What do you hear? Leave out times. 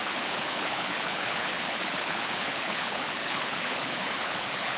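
Steady rush of running water.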